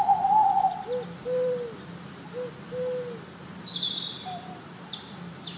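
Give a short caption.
Owl hooting.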